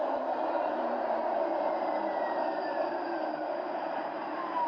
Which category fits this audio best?
Sound effects > Vehicles